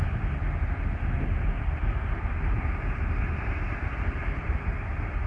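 Steady low rumble of a distant GM G26 diesel locomotive approaching along the track, mixed with noise from road traffic on the adjacent road.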